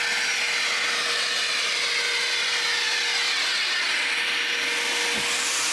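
Portable shop vacuum running steadily, a loud rushing hiss over a steady motor whine as it sucks air through its hose.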